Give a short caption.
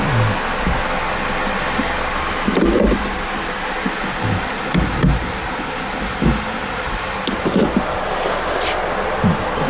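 Scattered clicks and knocks of a flux-core welding-wire spool and its wire being handled in a MIG welder's wire-feed compartment as the wire is drawn back out of the drive rolls, over a steady low hum.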